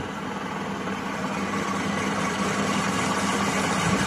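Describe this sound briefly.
Metal lathe turning a steel gearbox input-shaft part while the cutting tool peels off curled steel chips: a steady motor hum with the hiss of the cut, dipping briefly a few times.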